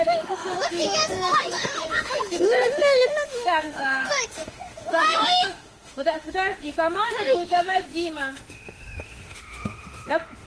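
A group of young children's voices overlapping, calling out and talking at once while playing in a circle, with a brief lull near the end before the voices pick up again.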